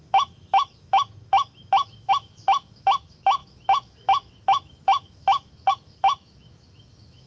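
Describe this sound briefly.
White-breasted waterhen calling.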